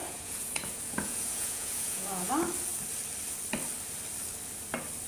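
Sliced green chili peppers sizzling in a frying pan while being stirred with a wooden spoon: a steady high frying hiss, with a few sharp clicks as the spoon strikes the pan.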